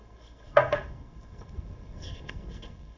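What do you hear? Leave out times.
Hands handling a mouse's cardboard packaging tray and paper instruction leaflet: soft rustling and scraping with a few sharp taps and clicks.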